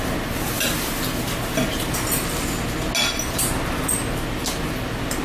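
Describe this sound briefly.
Cutlery and dishes clinking during a meal: scattered light clicks of a fork against a plate.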